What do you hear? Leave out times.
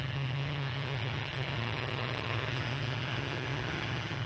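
A convoy of Indian Army Shaktiman and Ashok Leyland diesel trucks passing close by, their engines running with a steady low drone that shifts in pitch several times, heard from inside a car.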